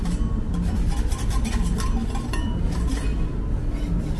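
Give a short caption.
Metal spatulas scraping and clinking against a steel teppanyaki griddle, in a busy, irregular run of short scrapes and knocks.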